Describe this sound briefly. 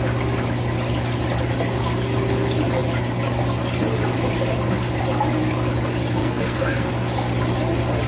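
Aquarium equipment running.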